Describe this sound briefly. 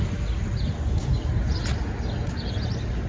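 Outdoor ambience on a walk: a steady low rumble of wind on the microphone and distant traffic, with faint footsteps on pavement and a few faint bird chirps.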